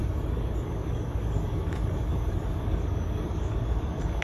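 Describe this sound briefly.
Night insects chirping in a steady high chorus.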